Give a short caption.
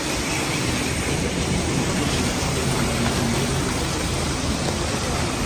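Steady outdoor background hiss, even across all pitches.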